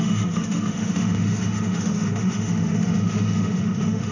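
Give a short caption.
Chairlift sky ride running: a steady low mechanical drone from the cable and chair vibration.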